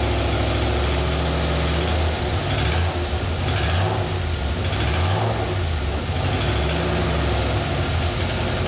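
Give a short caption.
Turbocharged 5.3-litre LS V8 idling on its first run after a rebuild.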